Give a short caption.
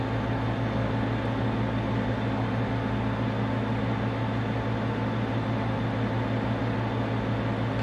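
Steady background machinery hum.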